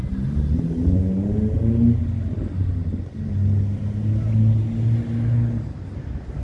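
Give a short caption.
A diesel-hauled freight train moving away.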